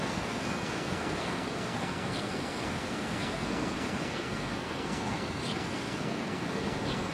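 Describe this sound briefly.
Empty coal hopper cars rolling past on the rails: a steady rolling noise of steel wheels on track.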